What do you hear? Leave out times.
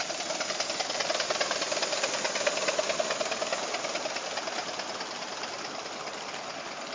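Gauge one live steam QJ locomotive and its train running past on a garden railway track.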